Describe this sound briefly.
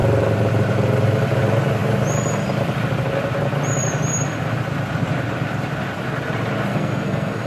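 Truck engine running steadily while the crane works.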